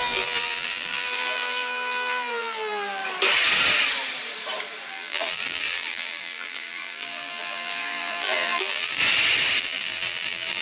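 Ryobi sliding compound miter saw running, its blade cutting through pine boards four times in quick succession. Between cuts the motor whine slides down in pitch as the blade spins down, and it spins up again near the end.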